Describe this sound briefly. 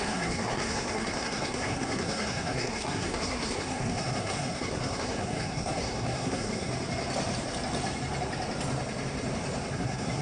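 Automatic vacuum packaging line (INCA60 packer with CVA 20 vacuum module) running: a steady mechanical hum and clatter, with a few light clicks.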